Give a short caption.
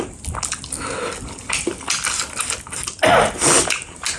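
Close-miked chewing and wet mouth-smacking of mouthfuls of mutton and rice, with the squelch of fingers handling gravy-soaked food. It comes as dense, irregular clicks, with a louder burst late on.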